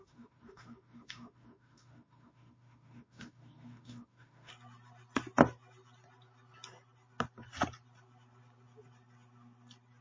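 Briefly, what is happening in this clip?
Close-up eating sounds of a person eating rice by hand: soft chewing and mouth clicks.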